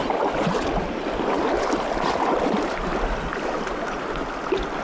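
Shallow river water flowing with a steady rushing gurgle, with a few small splashes.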